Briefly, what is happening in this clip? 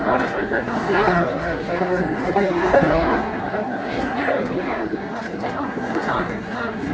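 Crowd chatter: many people talking at once, their voices overlapping into a steady murmur with no single speaker standing out, in a large hall.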